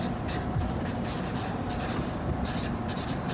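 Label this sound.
pen writing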